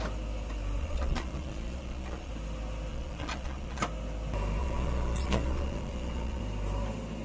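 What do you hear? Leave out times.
JCB 3DX backhoe loader's diesel engine running steadily under hydraulic load while the backhoe digs and swings soil into a truck, its note shifting a couple of times as the arm works.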